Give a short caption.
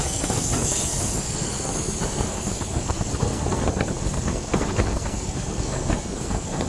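Passenger train running along the track, steady rumble and rattle of the wheels and coaches, with wind buffeting the microphone.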